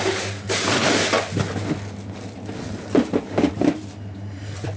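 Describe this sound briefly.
Plastic fish crates being lifted and shifted, with ice and plastic sheeting crunching and rustling and a few sharp knocks of crate against crate. A steady low hum runs underneath.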